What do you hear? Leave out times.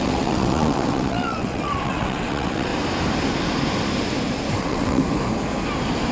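Sea surf washing on a beach.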